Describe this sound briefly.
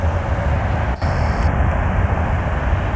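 Jet airliner's engines running as it rolls along the runway: a steady rumble with a faint thin whine over it.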